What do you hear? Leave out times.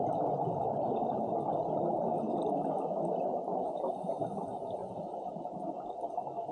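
Steady, muffled underwater rushing picked up by an action camera in the water, with faint crackle higher up.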